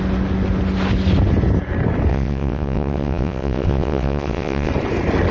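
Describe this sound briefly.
Mercury outboard motor running at speed as the boat planes across the water, with a steady engine drone under heavy wind buffeting the microphone and the rush of water.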